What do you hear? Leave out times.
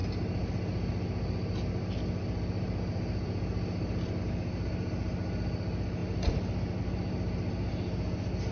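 Heavy tow truck's engine idling steadily.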